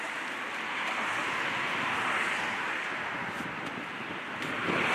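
Steady rushing noise of road traffic, swelling slightly near the end.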